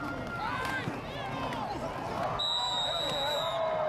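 Football stadium crowd with many voices shouting at once; about two and a half seconds in, a referee's whistle sounds one steady high note for over a second, blown to end the play.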